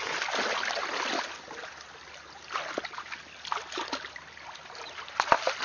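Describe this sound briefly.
Water splashing and sloshing in a shallow rocky stream as feet and hands churn through it, in uneven bursts over the running stream.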